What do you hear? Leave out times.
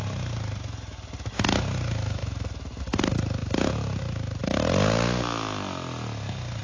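Royal Enfield Himalayan's single-cylinder engine running through a Red Rooster Vertex slip-on exhaust: idling steadily with an even firing beat.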